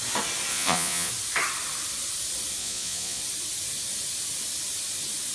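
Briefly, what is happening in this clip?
Chevalier QP2033-L CNC vertical machining center running, a steady hiss under a whine of several steady tones.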